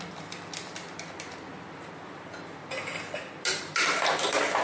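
Steel spoon stirring a thick dal-and-vegetable curry in an aluminium pressure cooker, clinking and scraping against the pot's side and bottom. A few faint clicks come first; the clinks turn loud and frequent about three and a half seconds in.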